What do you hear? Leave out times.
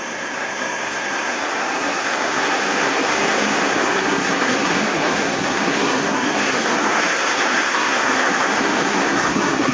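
Freight train approaching and passing through the station at speed.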